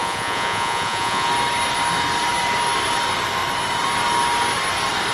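Tesvor R5 cordless wet-dry floor scrubber running steadily, a hiss of suction and roller with a thin steady whine, as it scrubs up wet dirt and water from a hard floor.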